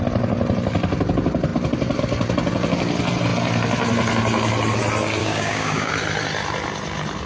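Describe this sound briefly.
Helicopter flying past.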